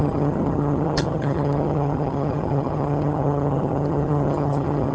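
Low-flying airplane overhead: a steady low rumble with a faint hum. There is one short click about a second in.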